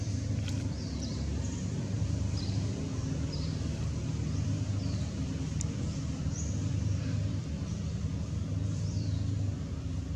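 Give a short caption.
Outdoor ambience: a steady low engine-like rumble, with many short high chirps scattered over it throughout.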